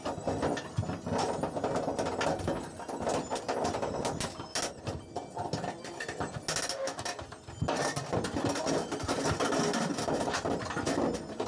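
Irregular metallic clanking, clicking and knocking as galvanized steel studs and track are handled and fastened in a drywall partition frame.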